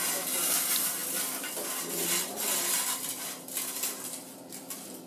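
Cremated dog bone fragments being scooped and pushed with a metal dustpan across a stainless steel tray, a dry scraping and clatter of bone on steel.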